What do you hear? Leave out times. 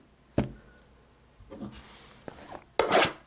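Gloved hands picking up and handling a sealed cardboard Donruss mega box.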